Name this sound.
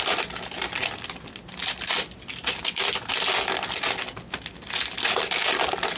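card pack wrapper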